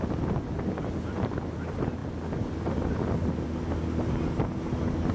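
Boat motor running steadily as the boat cruises along a river, a constant low hum under rough gusts of wind on the microphone.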